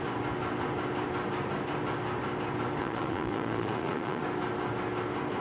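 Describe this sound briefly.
Steady hum with a faint hiss, unchanging, with no distinct events.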